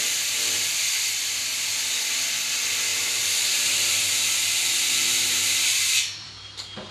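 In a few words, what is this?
hiss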